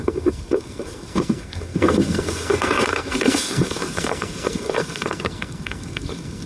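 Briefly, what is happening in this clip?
Handling noise from hard plastic dashboard and glovebox trim being turned over and fitted: irregular clicks and knocks with rustling of a plastic sheet.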